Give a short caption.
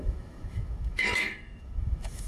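Metal hand tools clicking and clinking against the steel blade-guide assembly of a band sawmill: a few light sharp clicks.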